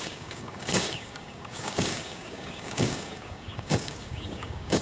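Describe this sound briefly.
Hand-held blades slashing through dry grass and brush.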